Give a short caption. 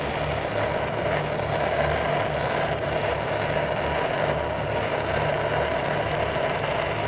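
Stick-welding (SMAW) arc from a 3/32-inch E6010 rod running the root pass on 2-inch schedule 80 carbon steel pipe: a steady, unbroken crackle and sputter.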